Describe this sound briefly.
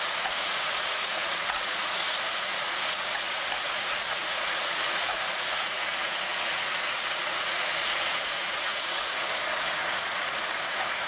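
Thin slices of marinated beef sirloin sizzling steadily in a frying pan, the marinade spitting as the meat browns.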